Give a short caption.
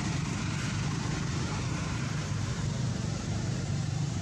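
Steady low rumble of road traffic, even throughout with no single vehicle passing out of it.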